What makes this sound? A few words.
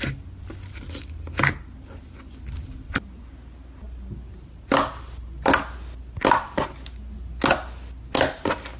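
slime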